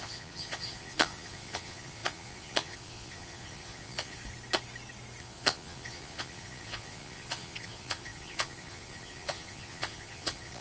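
Irregular sharp clicks, about two a second, over a steady low hum.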